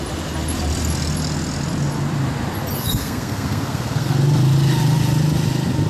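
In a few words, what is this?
car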